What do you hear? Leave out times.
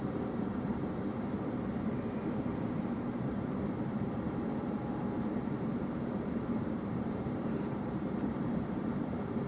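Steady running noise heard from inside a moving passenger train carriage: an even rumble of wheels on track and running gear.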